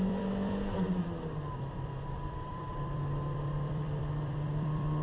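1986 Toyota MR2's mid-mounted four-cylinder engine pulling under way, heard loud inside the cabin. The revs drop about a second in, then climb steadily again.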